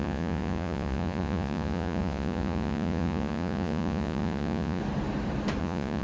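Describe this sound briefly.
Steady in-flight cabin noise of an Airbus A320 with CFM56-5B engines: an even rush of airflow and engine noise with a constant low hum.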